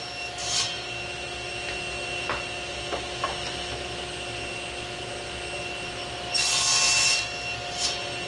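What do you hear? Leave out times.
Table saw running with several short, louder bursts as boards are fed through the blade.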